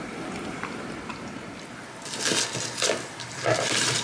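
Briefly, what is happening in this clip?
A gloved hand rustles through leafy radish greens in a plastic colander basket.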